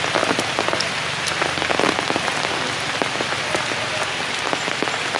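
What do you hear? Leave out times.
Light rain falling on forest leaves: a steady soft hiss with many irregular, sharp drop clicks as water strikes the foliage.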